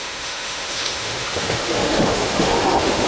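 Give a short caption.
Steady rain falling.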